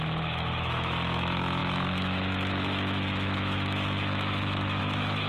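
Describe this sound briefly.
Motorcycle engine running under steady load on a climb, its note rising and falling a little with the throttle, over wind rush.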